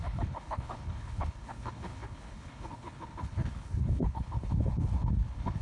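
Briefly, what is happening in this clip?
A hen clucking.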